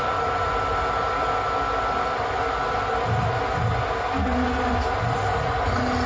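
Stepper-driven axes of a Milo v1.5 mini CNC mill moving the touch probe during a corner-probing routine. A steady high whine holds for about the first three seconds and then stops, followed by low rumbling of axis moves.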